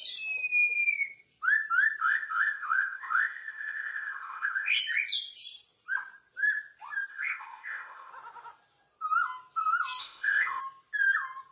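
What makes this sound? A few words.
laughingthrush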